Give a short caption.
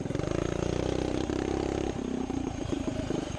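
Coleman CT200U minibike's 196cc single-cylinder four-stroke engine running hard while the bike is ridden over a dirt trail. Its pitch rises and falls over and over with the throttle, with clatter from the rough ground.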